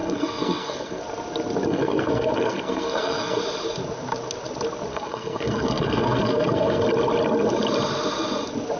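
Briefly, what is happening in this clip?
Scuba regulator breathing underwater.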